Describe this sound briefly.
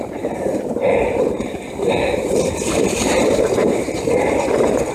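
Mountain bike riding through wet mud and standing water on a rain-soaked trail: tyres splashing and sloshing, in an uneven, surging rush.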